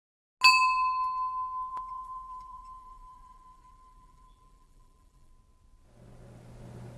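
A meditation bell struck once, giving a clear ringing tone that fades away over about five seconds, marking the start of the meditation practice.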